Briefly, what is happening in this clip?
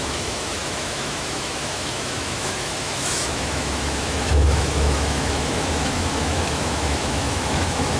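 Steady hiss.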